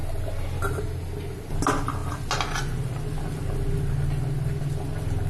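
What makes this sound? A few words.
ladle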